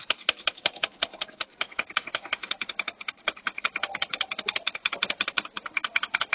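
Handheld stainless-steel flour sifter being worked, a fast, even run of metallic clicks, about nine a second, as cake flour is sifted.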